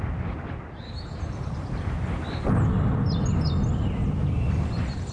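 A deep rumbling rush of noise, growing louder about two and a half seconds in, with faint high creaks and squeaks over it, fading near the end.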